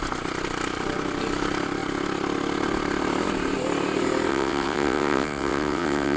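Crossfire 250 dirt bike engine running under way at a steady pace, its note dipping briefly about five seconds in.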